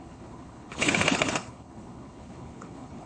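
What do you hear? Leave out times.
Pneumatic impact wrench hammering in five short bursts on the clutch bell nut of a KYMCO Cue 125 scooter's rear CVT pulley.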